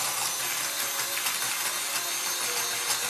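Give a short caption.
Electric hand mixer running, its beaters whipping softened butter and cream cheese together for frosting.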